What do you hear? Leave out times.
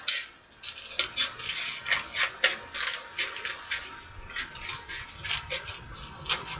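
Scissors cutting paper in irregular runs of crisp snips, with paper rustling between them and brief pauses.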